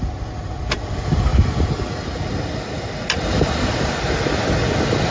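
Cabin blower fan of a 2007 Ford Explorer blowing air out of the dash vents with a steady rush over a low rumble; the fan runs on its lower speeds again with a new blower motor resistor fitted. A few sharp clicks sound over it.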